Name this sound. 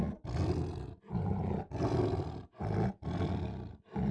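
big cat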